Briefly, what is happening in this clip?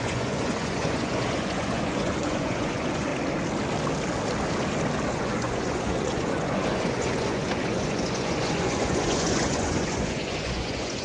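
Water churning and bubbling steadily, stirred up by the air jets of an inflatable hot tub.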